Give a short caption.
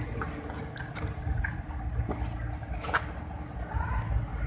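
Handling noise from a hand adjusting the recording camera: a low rumble with a few scattered clicks and taps.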